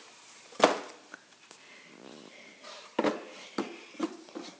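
Plastic knocks and clunks as a purple plastic push handle is fitted into the back of a plastic ride-on toy car: one sharp knock about a second in, then several short knocks in quick succession near the end.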